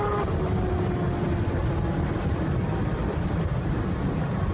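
Supercharged Kawasaki Ninja H2 inline-four passing at speed, heard from inside a following car. Its steady high tone drops in pitch about half a second in and keeps sliding lower as it fades under heavy road and wind rumble, then the sound cuts off suddenly.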